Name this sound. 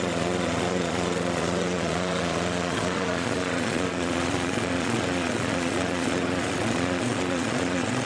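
lawn mower engine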